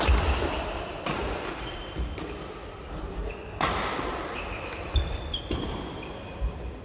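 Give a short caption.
Badminton rackets striking the shuttlecock in a hard-hitting rally.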